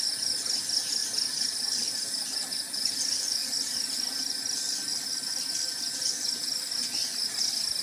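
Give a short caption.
A large flock of edible-nest swiftlets twittering around a swiftlet house: a dense, high, fast-pulsing chatter that goes on without a break.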